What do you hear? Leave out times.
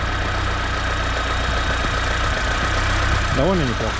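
Lada Niva Travel's four-cylinder petrol engine idling steadily, heard with the bonnet open.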